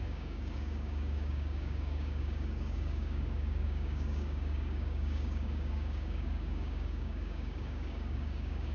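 A steady, low-pitched machine drone, such as an idling engine or a ventilation fan, running without change.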